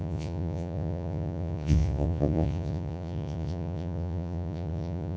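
Small plastic scissors snipping and crinkling a plastic packet: a quick run of clicks and crinkles a little over one and a half seconds in, with fainter ticks around it, over a steady low hum.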